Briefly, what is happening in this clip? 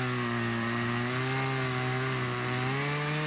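Chainsaw cutting wood at full throttle, its pitch dipping and recovering under load.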